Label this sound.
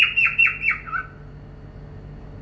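cockatiel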